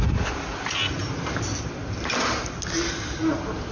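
Hotel room door being unlocked with an RFID wristband and pushed open. A low handling thump comes at the start, then a sharp click from the lock or latch a little past halfway.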